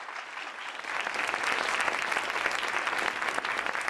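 Audience applauding in a lecture hall: many hands clapping, swelling to full strength about a second in and then holding steady.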